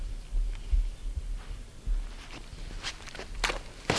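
Footsteps of a disc golfer on the tee, with a few sharp steps in the second half as he runs up into his throw. A low rumble runs underneath.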